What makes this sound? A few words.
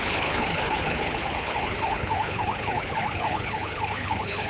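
siren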